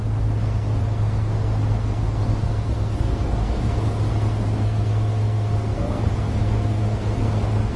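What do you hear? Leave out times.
Cessna 208 Caravan amphibian's Pratt & Whitney PT6A turboprop and propeller at takeoff power, heard inside the cabin as a loud, steady low drone. Over it is the rush of water spray off the floats during the takeoff run.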